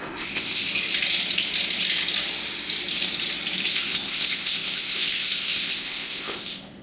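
Tap water running into a sink for about six seconds as something is rinsed under it. It starts about half a second in and shuts off near the end.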